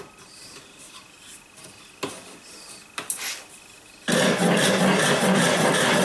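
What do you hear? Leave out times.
Japanese kataba rip saw cutting 22 mm oak by hand in fast, even strokes.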